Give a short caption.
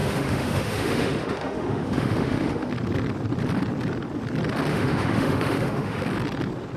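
Wind buffeting the microphone of a phone held out of a moving car, a steady rushing noise over the low rumble of the drive.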